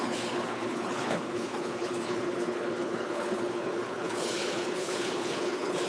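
Steady din of the machinery on an aluminum roofing panel production line, with a constant hum and a few brief hissing swishes about two-thirds of the way in.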